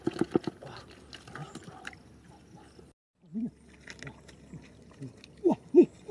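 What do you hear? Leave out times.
Scattered wet clicks and slaps.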